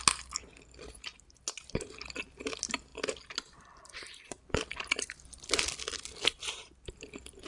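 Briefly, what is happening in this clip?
Close-miked chewing and crunching of homemade pizza, with irregular bites and mouth sounds following one another.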